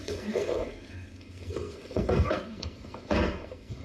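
Knocks and clatter of an AEG VX4 canister vacuum cleaner's plastic body being shifted and handled, with the motor off. A few quick knocks come about two seconds in, then a single sharp knock, the loudest, a little after three seconds.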